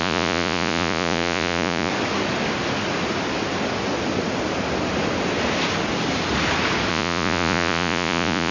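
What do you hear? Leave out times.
Ocean surf breaking on a sandy beach and against a pipe, a steady rushing noise.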